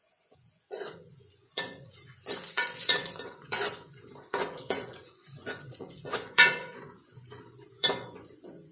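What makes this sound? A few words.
frying onions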